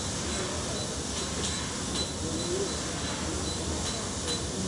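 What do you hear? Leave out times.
Industrial laser cutter cutting sheet metal: a steady hiss and rumble from the machine, with a thin high whine over it.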